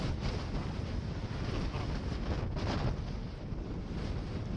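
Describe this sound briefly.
Strong gale wind buffeting the microphone.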